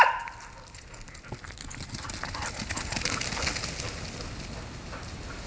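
A dog barks once right at the start. Then comes a rough patter of paws running on gravel, loudest about three to four seconds in.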